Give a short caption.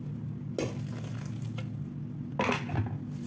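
Metal wire whisk stirring ragi and rice flour with just-boiled water in a stainless steel pot, its wires scraping and clicking against the pot.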